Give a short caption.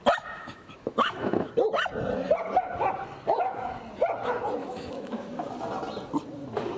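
Dog barking on and off, with drawn-out whining in between.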